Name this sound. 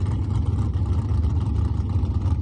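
car engine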